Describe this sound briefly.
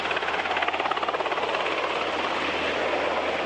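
UH-60J rescue helicopter hovering low, its main rotor and twin turboshaft engines running steadily.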